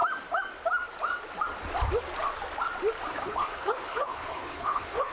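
Rushing stream water, with a rapid series of short rising yelps, about three a second, throughout. A second, lower series of yelps joins about halfway through.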